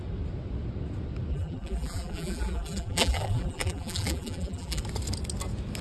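Light clicks and crinkles of merchandise and packaging being handled, scattered through the second half, the sharpest a little after three seconds in, over a steady low hum.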